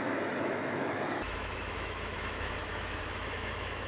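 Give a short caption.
Heavy diesel machinery engine running steadily with a high whine over its low rumble.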